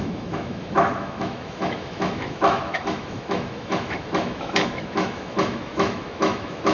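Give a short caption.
Hammer driving nails into wooden board siding.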